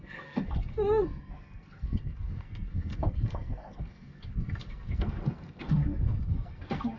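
Wind buffeting the microphone and water splashing against the hull of a small outrigger boat at sea, with scattered short clicks. A brief voice sound comes about half a second in.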